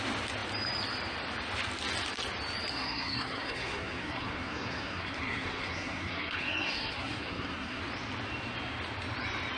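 Birds chirping, short high calls scattered over a steady background hiss, with a few light clicks about two seconds in.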